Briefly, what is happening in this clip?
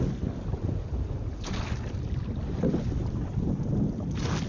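Llaüt rowing boat being rowed at a steady stroke.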